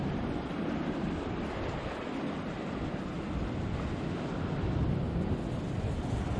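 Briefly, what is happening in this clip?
Ocean surf breaking and washing over black lava rocks, with wind buffeting the microphone.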